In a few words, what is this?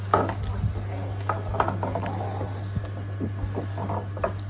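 handling noise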